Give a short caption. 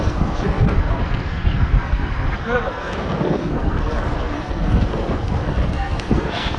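Wind buffeting the microphone of a camera carried downhill on skis, a continuous low rumble, with skis sliding over packed snow.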